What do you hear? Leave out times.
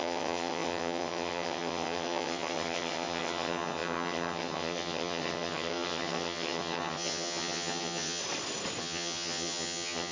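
Passenger train riding along the track at speed: a steady rumble of wheels on rails with clickety-clack over the rail joints.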